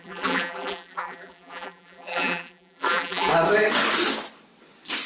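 A karateka's forceful breaths and voiced exhalations timed with the strikes and kick of a kata: a few short sharp bursts, then a longer voiced one about three and a half seconds in.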